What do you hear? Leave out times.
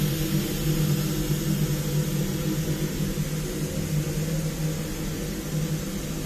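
Steady hum and whir of industrial boiler-house machinery, a low drone with a hiss above it, easing slightly in level.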